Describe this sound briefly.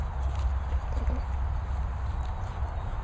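A heavy low rumble on the microphone with soft, regular thuds of footsteps on grass as the camera is carried along.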